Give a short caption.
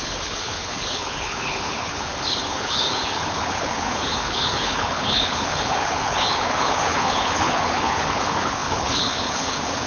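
Outdoor ambience.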